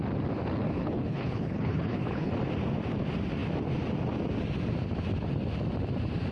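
Strong sea wind buffeting the microphone in a steady low rumble, with waves breaking on the shore underneath.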